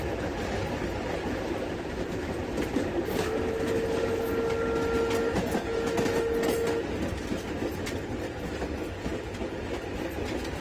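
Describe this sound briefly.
Heritage passenger train under way: the coach rattles steadily over the rails with clickety-clack of the wheels on the joints.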